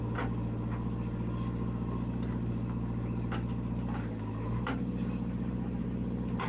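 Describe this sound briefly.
Diesel engine of a JCB 3DX backhoe loader running steadily while the backhoe digs soil. Two sharp knocks well apart, and a short falling squeal between them.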